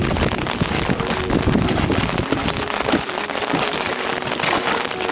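Rain falling on a lake surface and a small rowboat: a dense hiss of countless small drop ticks.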